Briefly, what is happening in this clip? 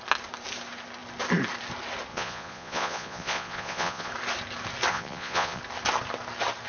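Handheld walking outdoors.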